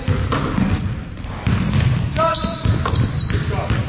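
A basketball bouncing on a hardwood gym floor, with a series of short knocks echoing in the large hall, short high squeaks, and players shouting.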